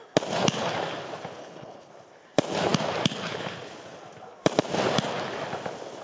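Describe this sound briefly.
Argento Mephisto category F2 firework battery firing shot after shot.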